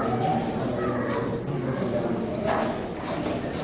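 Low voices talking in a room, with one short knock a little past halfway.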